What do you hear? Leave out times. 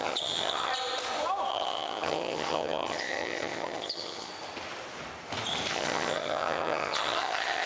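Indoor floor hockey in play in a gym hall: players shouting and calling to each other, with sharp clacks of plastic sticks and ball and short high squeaks of sports shoes on the hall floor.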